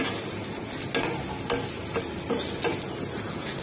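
A wooden spatula stirring and scraping potato pieces in a non-stick kadhai, with a few irregular knocks against the pan over a steady frying sizzle.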